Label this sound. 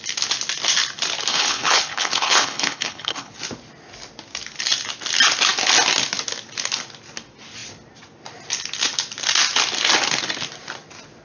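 foil wrapper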